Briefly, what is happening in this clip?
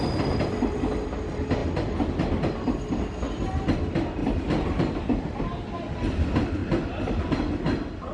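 Hanshin Railway electric train running on the track at a station platform: wheels clack in quick runs over rail joints above a steady low rumble.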